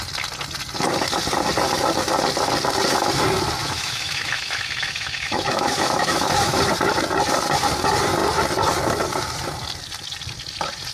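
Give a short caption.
Beef tenderloin frying in a hot pan, sizzling steadily.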